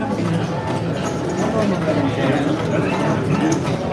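Background chatter in a busy poker room: several voices talking at a distance, none close to the microphone.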